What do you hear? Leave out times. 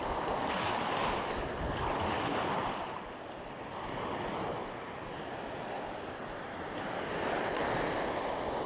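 Ocean surf breaking on a beach.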